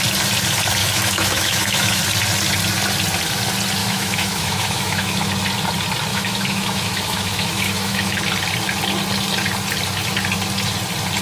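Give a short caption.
Hot oil bubbling and sizzling in a pot as food deep-fries, a steady crackling hiss.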